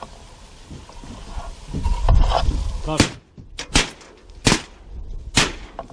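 Shotgun fired four times in quick succession, the shots a little under a second apart, starting about three seconds in.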